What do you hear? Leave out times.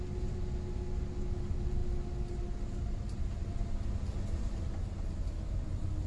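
Scania semi-sleeper coach running on the road, with a steady low engine and road rumble.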